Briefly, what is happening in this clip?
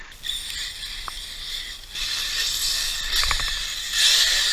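Brushless electric RC truck driving hard on loose gravel: its motor and drivetrain whine, surging and easing off several times with throttle, over tyre crunch, scattered knocks and a low wind rumble on the microphone.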